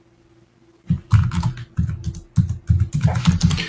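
Computer keyboard typing: a quick, uneven run of keystrokes that starts about a second in and keeps going.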